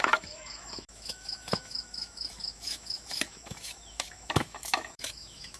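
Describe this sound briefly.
Crickets chirping in short repeated pulse trains over a steady high insect buzz. Irregular sharp knocks and chops, some in quick runs, of hand work on bamboo run through it.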